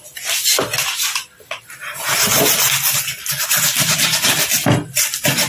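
Knife sawing through a crisp-fried brinjal-and-potato pakora on a wooden board: faint crunching and scraping of the battered crust, with a few sharp clicks, one about half a second in and two near the end.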